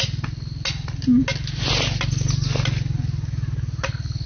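About half a dozen sharp knocks at uneven intervals, roughly one every half second to second, over a steady low hum.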